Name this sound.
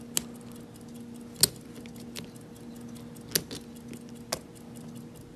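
lock pick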